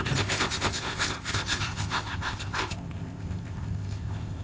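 Screwdriver tip scraping grime out of an aluminium sliding-door track in quick, rasping strokes, stopping about three seconds in.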